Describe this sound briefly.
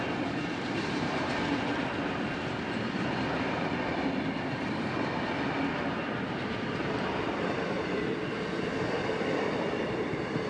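Heritage passenger carriages rolling past, their wheels clattering over the rail joints.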